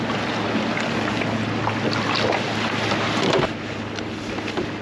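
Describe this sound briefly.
Fishing reel winding in a hooked largemouth bass beside a kayak, a steady whir with a few sharp knocks and splashes as the fish thrashes.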